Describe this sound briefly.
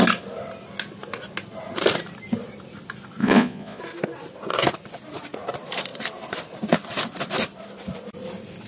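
Unboxing handling noises: a cardboard box and a cloth pencil roll handled on a wooden table.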